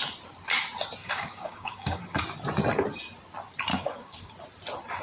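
Close-up chewing of cireng, a chewy fried tapioca snack: faint, irregular mouth clicks and smacks, one to three a second.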